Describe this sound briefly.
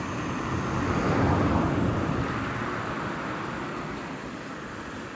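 A car passing on a nearby road.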